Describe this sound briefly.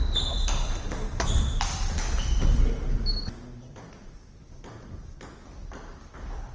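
Table tennis rally: the celluloid-type ball ticking off the table and the rubber-faced bats in quick succession, each contact a short sharp ping.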